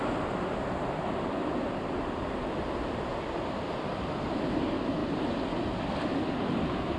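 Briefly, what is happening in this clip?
Waves breaking and washing in over shallow beach water: a steady rush of surf, with wind buffeting the microphone.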